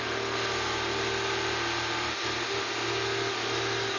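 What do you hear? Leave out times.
Electric jigsaw running and cutting through a thin wooden board: a steady motor whine over the rasp of the reciprocating blade.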